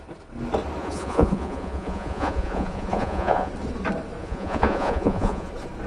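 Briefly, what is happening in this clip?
Suzuki Jimny crawling over a rocky off-road track, heard from inside the cabin: a low, steady engine rumble with frequent irregular knocks and clunks from the body and suspension as the wheels ride over the rocks.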